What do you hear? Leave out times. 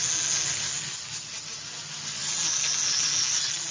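Small angle grinder fitted with a Kutzall carbide shaping disc, running against soft sapwood as it shapes and cleans up a carved mushroom. The sound is a steady motor hum under a high, hissing grind whose pitch wavers up and down as the disc works the wood.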